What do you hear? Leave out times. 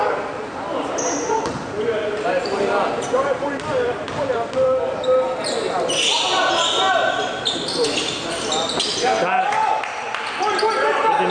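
Basketball bouncing on a hardwood gym floor, with people talking throughout and everything echoing in a large gym.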